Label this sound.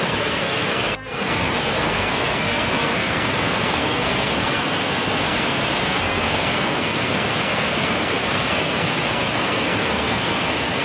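waterfall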